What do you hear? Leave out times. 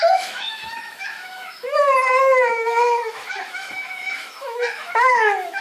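Siberian husky howling in several wavering, drawn-out calls.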